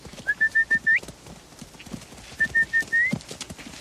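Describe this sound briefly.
A man whistles to call his horse: three short whistled phrases, each a few quick notes ending in a rising slide, over the thuds and shuffling of a horse herd moving on the grass.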